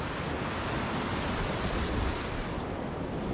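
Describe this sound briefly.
Whitewater rapids of a steep boulder creek rushing steadily, heard from a kayak running them.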